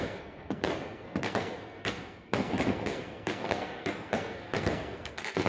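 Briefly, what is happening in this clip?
Aerial fireworks bursting in rapid succession.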